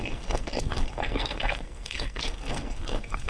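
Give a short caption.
Close-miked eating: a person biting and chewing sauce-coated food, with a steady stream of short, crisp crunches and wet mouth clicks.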